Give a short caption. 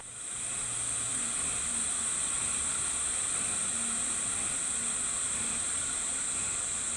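Steady high-pitched hiss, strongest in a narrow high band, with a faint low hum underneath.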